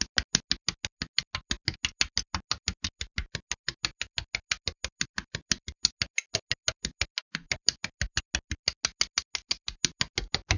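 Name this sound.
model kit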